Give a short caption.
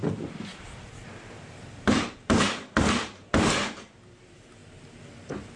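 Wooden knocks as a wooden door frame is handled on a workbench: one knock.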